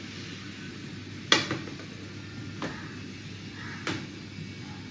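A few light knocks and clicks of a laptop being handled and its lid opened, the sharpest about one and a half seconds in, with two softer ones after it, over faint room tone.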